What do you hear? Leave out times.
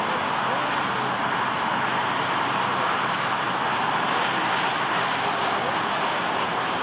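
Jet engine noise from an Airbus A330-900neo's Rolls-Royce Trent 7000 engines as the airliner rolls out on the runway just after touchdown, a steady rushing noise that holds an even level throughout.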